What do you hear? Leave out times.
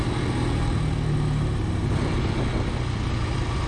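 Motorcycle engine running at road speed over a steady rushing noise.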